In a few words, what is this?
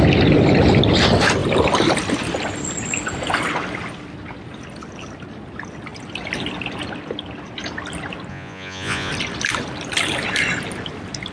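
water lapping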